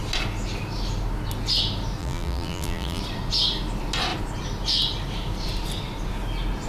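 Metal knitting needles sliding and scraping against each other and the yarn as stitches are worked, giving a short high squeak every second or two and a few light clicks, over a steady electrical hum.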